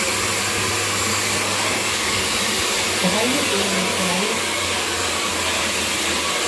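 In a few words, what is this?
hair dryer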